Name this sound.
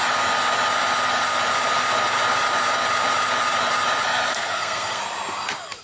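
heat gun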